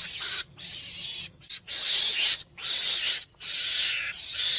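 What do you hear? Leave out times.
Mongoose calling: a continuous run of harsh, hiss-like chattering calls, one after another with brief gaps between them.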